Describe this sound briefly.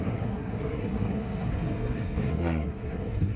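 John Deere tractor engine running as the tractor drives along a farm track, its note growing stronger in spells as it pulls harder, with steady wind rush on the microphone.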